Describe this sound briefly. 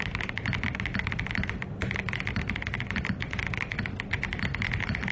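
Typing on an MKC75, a 75% custom mechanical keyboard with an aluminium case and a polycarbonate plate. Keystrokes clatter fast and continuously.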